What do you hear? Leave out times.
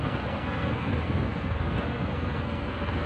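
Fishing boat's engine running steadily, a low even drone with a constant rushing noise over it.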